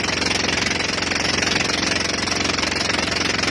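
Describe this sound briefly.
Motorboat engine running steadily while towing a banana boat, with a constant rushing of water and wind.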